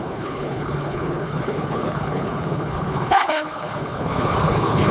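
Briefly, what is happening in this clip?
Class 66 diesel-electric locomotive, with its two-stroke EMD V12 engine, approaching under heavy power and growing steadily louder.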